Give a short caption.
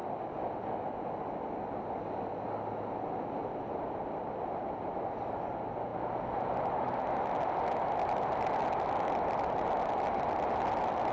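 Yamaha M-Slaz motorcycle ridden at road speed: heavy wind rush on the microphone.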